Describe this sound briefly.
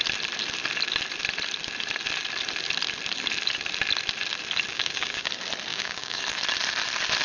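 Mackerel fillet sizzling and spitting in hot oil in a frying pan over a wood fire, a dense crackling hiss.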